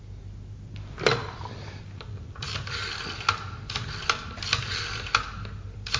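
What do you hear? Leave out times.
Telephone being dialled.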